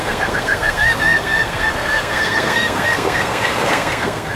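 A bird calling: a quick run of short arched notes, about four a second, fading away over about three and a half seconds.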